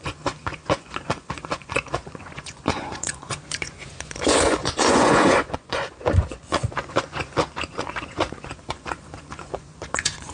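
A person chewing and biting crisp kimchi close to the microphone: many quick crunches, several a second. About halfway through comes a louder noisy stretch lasting about a second.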